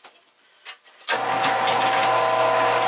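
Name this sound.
drill press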